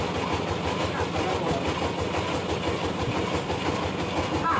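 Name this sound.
sawmill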